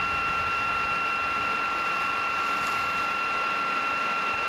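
A steady high-pitched tone holding one pitch without a break, over a constant rushing noise at the scene of a warehouse fire.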